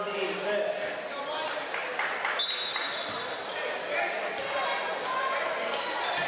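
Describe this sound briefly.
A basketball being dribbled on a hardwood gym floor, the bounces echoing in the gymnasium over the spectators' chatter.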